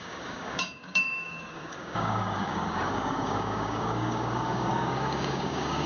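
Two sharp metallic dings with a short ring, then a city bus engine running with a steady low hum as the bus pulls away, over street noise.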